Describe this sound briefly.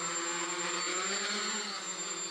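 Small electric multicopter's motors and propellers buzzing as it hovers, the pitch wavering up and down with constant throttle corrections.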